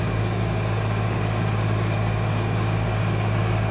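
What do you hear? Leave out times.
Sonalika DI-50 RX tractor's diesel engine running hard and steady while its hydraulics tip the loaded trolley.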